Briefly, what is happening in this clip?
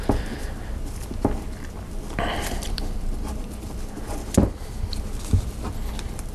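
Handling noise as stranded cord wires are twisted together and wrapped with a roll of wide vinyl electrical tape: a few scattered light taps and knocks with soft rustling between them.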